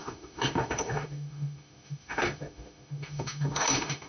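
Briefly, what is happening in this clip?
Hand file rasping on the tip of a steel screwdriver clamped in a bench vise, in short separate strokes, sharpening it into a scraping edge.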